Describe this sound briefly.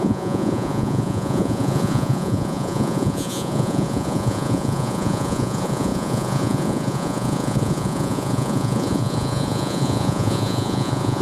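Small motorcycle engine running steadily while riding along in traffic, its low drone mixed with road and wind noise.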